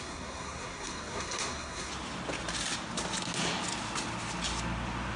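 One sharp click about two-thirds of the way through, a hard plastic card holder being set down on the table among the other cased cards, with a few fainter ticks of cases being handled over a low steady room hum.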